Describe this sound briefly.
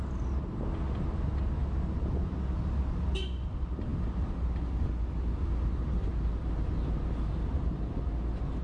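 Continuous wind buffeting and road noise from an open-top Moke being driven, picked up by a camera microphone on a tall pole above the car; the low rumble dominates throughout.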